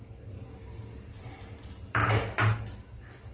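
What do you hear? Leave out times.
Steel kitchenware clinking.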